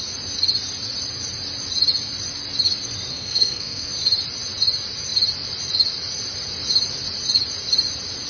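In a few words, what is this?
insects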